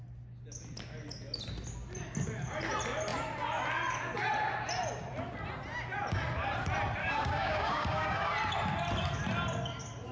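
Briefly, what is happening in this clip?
A basketball bouncing and being dribbled on a hardwood gym floor, among voices of spectators and players talking in the echoing gymnasium.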